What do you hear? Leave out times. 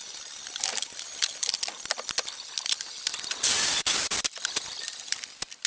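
Many small clicks and clinks of hard objects being handled.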